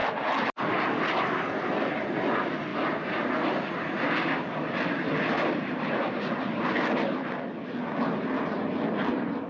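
Fixed-wing aircraft engines running overhead, a loud, even rushing noise that cuts out for an instant about half a second in.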